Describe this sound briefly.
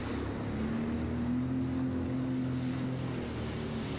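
Jet ski engine running at speed, its pitch rising and falling a few times with the throttle, over the rush of water spray and wind on the microphone.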